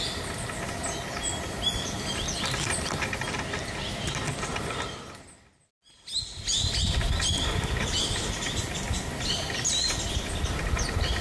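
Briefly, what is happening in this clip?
Iriomote tits calling: many short, high chirps and call notes.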